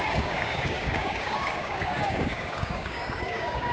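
Stadium crowd noise: many voices shouting and talking at once, at a steady level.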